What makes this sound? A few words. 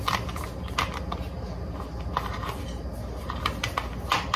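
handling noise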